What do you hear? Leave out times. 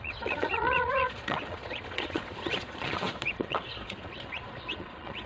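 Muscovy ducklings peeping, many short high arched peeps in quick runs, over scattered clicks of bills at a feeding bowl.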